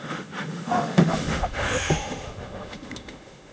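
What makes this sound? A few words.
kayak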